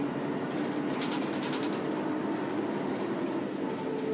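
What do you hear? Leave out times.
Mercedes-Benz O405 bus under way, its OM447H six-cylinder diesel and ZF 4HP500 automatic gearbox whining and rising in pitch as it pulls away through the gears.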